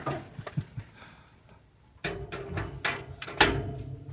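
Scattered metallic knocks and clunks inside a steam boiler's steel firebox as tools and gear are handled, a few in the first second and the loudest about three and a half seconds in. A steady low hum comes in a little after two seconds.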